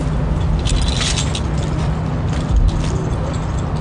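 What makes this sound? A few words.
climbing gear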